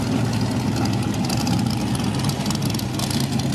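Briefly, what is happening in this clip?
Several sedan race cars' engines running at low revs with occasional blips of throttle as the cars roll past slowly on dirt, a steady overlapping engine sound.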